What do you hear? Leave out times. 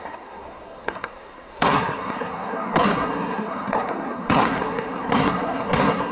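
Fireworks display.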